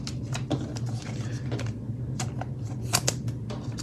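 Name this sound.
trading cards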